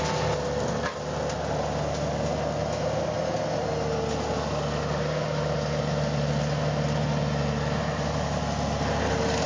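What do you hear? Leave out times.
Skid steer brush cutter's spinning blades chewing through brush and saplings, with wood cracking and splintering over the steady hum of the Bobcat T300 compact track loader's diesel engine and the mower's hydraulic drive.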